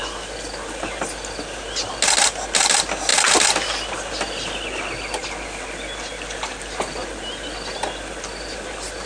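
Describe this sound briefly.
Camera shutters firing in rapid bursts.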